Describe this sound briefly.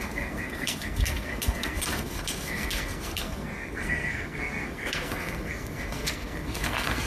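A long knife slicing through a smoked brisket's crusty bark on butcher paper: scattered crisp clicks and crackles.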